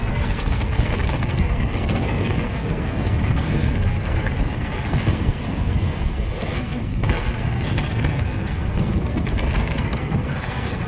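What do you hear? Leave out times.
Mountain bike rolling fast down a dirt trail: a steady rush of tyre noise and wind on the camera microphone, with occasional knocks and rattles as the bike goes over bumps.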